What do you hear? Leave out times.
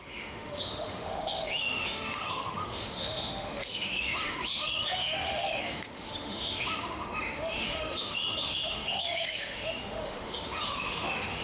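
Several caged small songbirds chirping and singing in short, overlapping, repeated phrases.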